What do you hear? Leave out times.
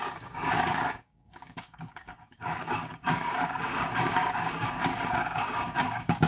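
Hand-cranked rotary pencil sharpener grinding a wooden colour pencil, in three spells of cranking with short pauses between them.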